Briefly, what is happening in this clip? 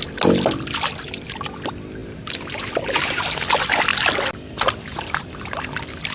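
A hoe chopping into the muddy bottom of shallow water.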